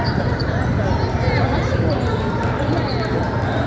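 A basketball bouncing on a hardwood court and sneakers squeaking, over the chatter of many voices echoing in a large hall.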